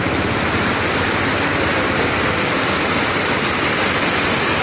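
A river in flood, swollen with muddy water, running fast: a steady, loud rush of water.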